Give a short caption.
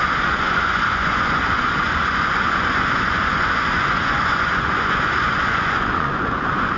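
Loud, steady rush of wind and propeller wash over a helmet camera's microphone at the open door of a small plane.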